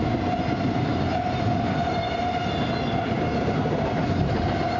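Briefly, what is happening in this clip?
Double-stack intermodal freight train rolling past at close range: a steady, even rumble of steel wheels on rail from the container well cars, with a steady high whining tone over it.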